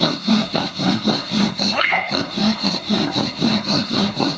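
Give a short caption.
Bow drill at work: the wooden spindle squeaks and grinds in the notch of a wooden fireboard as the bow is sawn back and forth.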